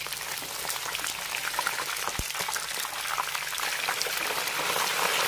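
Whole red tilapia shallow-frying in hot oil in a wok: a steady crackling sizzle full of fine pops, growing louder near the end once the fish is turned over with wooden spatulas. A single low knock comes about halfway through.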